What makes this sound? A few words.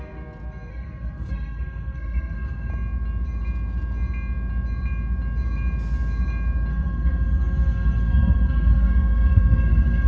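locomotive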